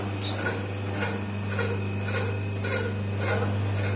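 Rice roasting machine running: a steady low hum with metallic clinks repeating about three times every two seconds as the stainless-steel drum turns.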